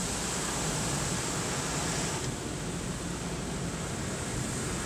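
Heavy sheets of water from a tunnel car wash pouring over the windshield and body, heard from inside the car's cabin: a steady rushing hiss that thins slightly about two and a half seconds in.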